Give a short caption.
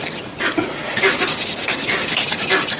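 Hand fire drill: a wooden stick spun back and forth between the palms, grinding in a notch of a wooden hearth board. A dry rasping scrape of wood on wood and palms rubbing on the shaft, made of many short uneven strokes.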